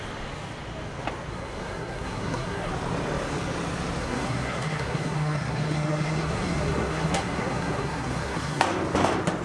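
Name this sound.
street ambience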